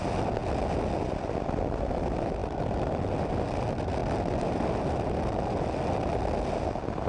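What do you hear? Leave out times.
Steady rush of wind on the microphone in the open cockpit of a flex-wing microlight trike in flight, with the engine's drone underneath.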